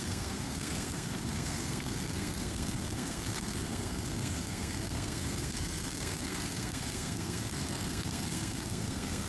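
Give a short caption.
A pile of nylon winter clothing—snow pants, coats and jackets—burning in an open fire: a steady rush of flame with scattered small crackles and pops.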